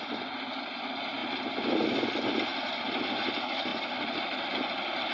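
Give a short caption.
Maxxi Bimo 102 rice combine harvester running as it harvests, its engine and threshing machinery growing steadily louder as it comes closer.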